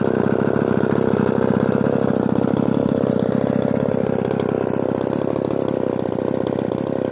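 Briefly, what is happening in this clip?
Solo 605 two-stroke chainsaw engine running.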